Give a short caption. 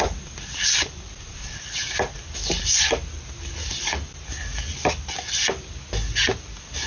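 Paper sticker sheets and cards being shuffled and flipped one by one by hand.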